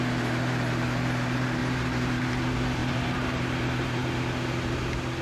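Jet ski engine running at speed, a steady hum that slowly fades as the craft moves away.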